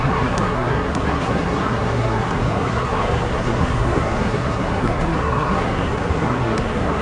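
Diesel engine of a Wabtec-MPI R255 hybrid locomotive running steadily, a constant low rumble.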